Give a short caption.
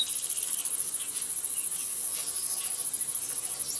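Steady high-pitched drone of forest insects.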